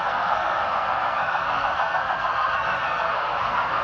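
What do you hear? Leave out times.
Police car siren sounding continuously over a crowd's noise, the signal of officers clearing pilgrims camped in the roadway.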